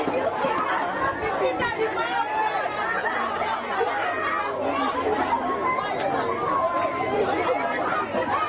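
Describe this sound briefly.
Many children's voices talking over one another in a continuous, loud chatter.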